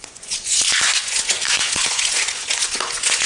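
Foil wrapper of a trading-card pack being torn open and crinkled: a few light clicks at first, then continuous crackling and tearing from about half a second in.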